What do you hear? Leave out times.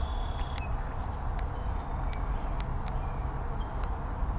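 Outdoor ambience: a steady low rumble with scattered sharp clicks and a few faint, short high chirps.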